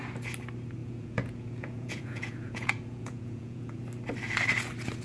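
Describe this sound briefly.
Light clicks, taps and rustles of a small hot glue gun and wooden sticks being handled on a table, over a steady low electrical hum.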